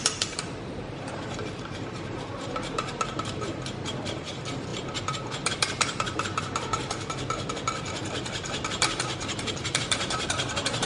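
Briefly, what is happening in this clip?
A steel spoon scraping chutney powder through the wire mesh of a small stainless steel tea strainer.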